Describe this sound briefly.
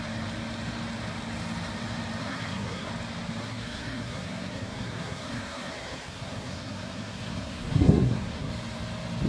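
A ROPA self-propelled sugar beet harvester running close by.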